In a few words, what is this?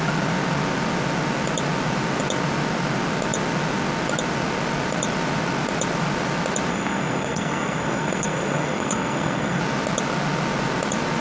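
computer mouse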